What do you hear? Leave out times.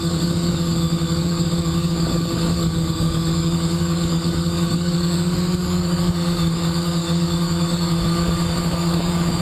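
Spider Quad quadcopter's motors and propellers, heard from the onboard GoPro: a steady propeller drone holding one pitch, with a rushing noise underneath.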